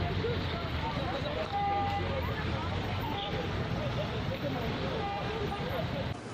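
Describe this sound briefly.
Busy street noise: several people talking over each other, car engines and a few short car-horn toots.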